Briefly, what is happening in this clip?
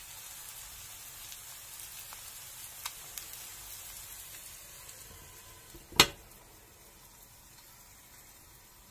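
Leeks and eggs sizzling in oil in a frying pan, with scattered small pops.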